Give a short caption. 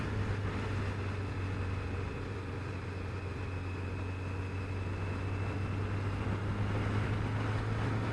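Kawasaki Concours motorcycle's inline-four engine running at a steady highway cruise, a low even hum under heavy wind rush on the helmet-mounted microphone.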